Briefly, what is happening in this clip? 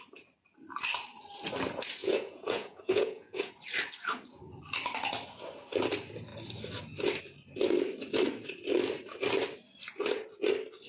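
Hard clear ice being bitten and chewed close up: many sharp crunches and cracks of ice breaking between the teeth, coming irregularly.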